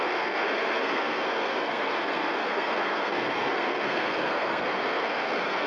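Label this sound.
river rapids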